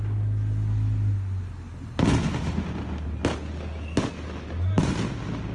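Four sharp fireworks bangs, the first about two seconds in, then roughly one a second, the first and last ringing out briefly. A low rumble fades before the first bang.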